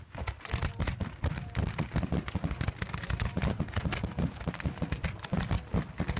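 Professional aerial fireworks shells bursting in a rapid, nearly continuous barrage of sharp bangs, the dense volley of a display's finale.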